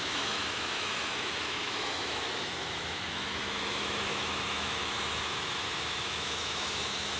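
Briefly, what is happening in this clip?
2022 Ford Super Duty dually truck's engine held at high revs in a burnout, wheels spinning, while nitrous hisses from a bottle into its open intake.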